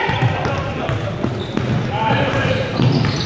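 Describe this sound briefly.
Live basketball game sound in an echoing gym: the ball bouncing on the hardwood court, short sneaker squeaks a few times, and players' voices calling out.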